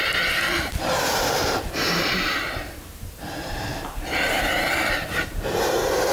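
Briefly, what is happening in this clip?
A woman breathing hard in a series of long, audible breaths, in and out, while she catches her breath after high-intensity interval exercise.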